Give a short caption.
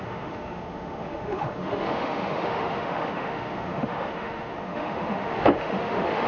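Sea water sloshing with wind noise, heard from a small boat on the water, with two faint knocks.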